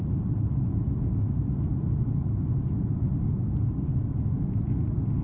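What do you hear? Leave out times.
Steady low rumble of jet engines and airflow heard inside an airliner's cabin during the climb after takeoff.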